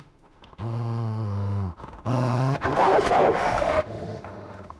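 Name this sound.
dog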